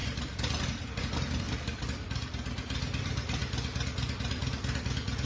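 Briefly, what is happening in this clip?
Harley-Davidson shovelhead V-twin engine of a 1979 FXS Low Rider running, loud and steady with a lumpy, rapid beat.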